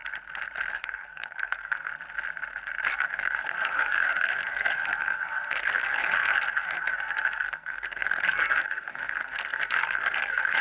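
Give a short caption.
Mountain bike ridden along a dirt forest trail: steady riding noise with the bike rattling and knocking over bumps.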